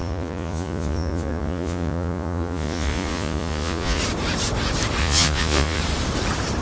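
Steady low rush of wind and rubbing on the microphone as a fish is played on a feeder rod and spinning reel. Scattered light clicks from rod and reel handling start about two and a half seconds in.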